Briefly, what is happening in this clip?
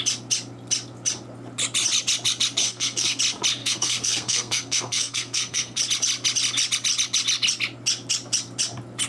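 Java sparrow chicks begging for food as they are hand-fed from a feeding tube.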